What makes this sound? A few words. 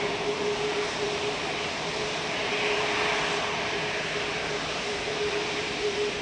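jet engine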